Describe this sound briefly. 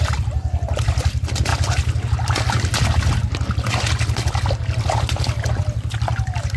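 Shallow muddy water sloshing and trickling as hands dig through mud and water hyacinth roots.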